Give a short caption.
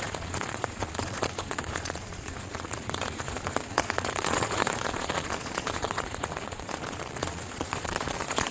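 Steady rain falling, a dense hiss of many small drop hits.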